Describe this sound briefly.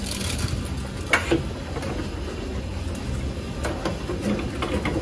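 Scattered clicks and light knocks from a folding rule being unfolded and laid across a wooden drawer.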